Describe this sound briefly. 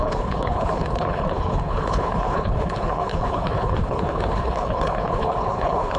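Steady wind rushing over a bike-mounted camera's microphone, with road-bike tyres humming on asphalt, as the bike rides along at speed.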